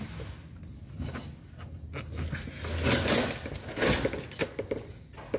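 Hand handling noises against a car's rear drum-brake assembly: light rubbing and scraping, a louder scrape about three seconds in and a short knock about four seconds in.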